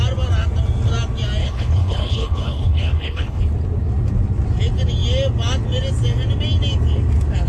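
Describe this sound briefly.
Steady low rumble of a coach bus running, engine and road noise heard from inside the cabin.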